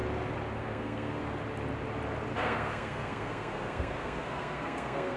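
Street traffic ambience: a steady low rumble of car traffic, with a brief hissing swell about two and a half seconds in.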